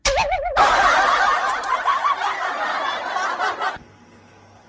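Loud laughter that starts suddenly with a wavering pitched cry and goes on for about three and a half seconds, then cuts off abruptly.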